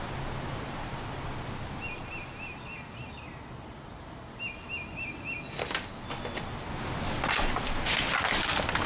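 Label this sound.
paper rustling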